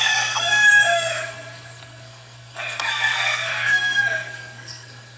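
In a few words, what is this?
rooster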